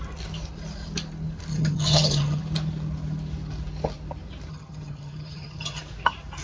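Pani puri being eaten: scattered clicks and small crunches of the crisp puri shells and of plates, with a louder burst about two seconds in. A steady low hum runs underneath and fades near the end.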